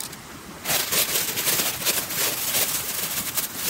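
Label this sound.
plastic bag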